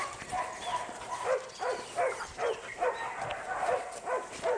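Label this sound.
dog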